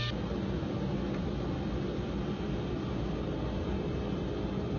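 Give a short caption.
Power tool cutting wood: a steady motor hum under a hissing cutting noise.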